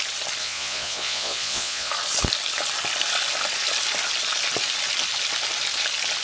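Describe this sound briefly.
Mackerel pieces frying in hot oil in a pot: a steady crackling sizzle that grows slightly louder as the fish browns.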